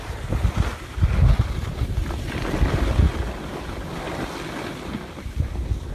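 Wind rumbling over the microphone of a camera carried by a skier going downhill, over a steady hiss of skis sliding on snow.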